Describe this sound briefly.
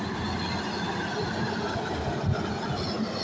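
Caterpillar 140K motor grader's diesel engine running under load as it moves past, its note rising and falling a little, with the scrape of loose gravel being pushed by its blade.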